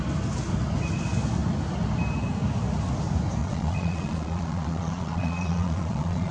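Steady low rumble with a short high-pitched beep repeating about every second and a half.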